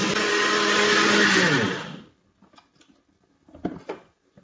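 Oster countertop blender running at speed, beating eggs, sugar and butter. About two seconds in the motor winds down in pitch and stops, and two light knocks follow near the end.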